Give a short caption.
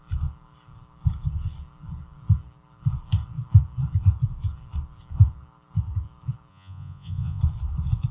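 Computer keyboard typing.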